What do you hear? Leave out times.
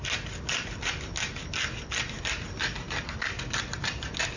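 Twist-top pepper grinder being turned by hand, grinding black peppercorns.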